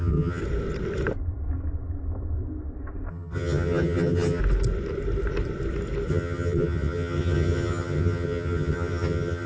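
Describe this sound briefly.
Mountain stream heard underwater through a GoPro's waterproof housing: a muffled, steady rush of current with many sharp ticks and knocks.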